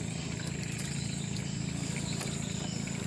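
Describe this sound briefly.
A steady low engine drone.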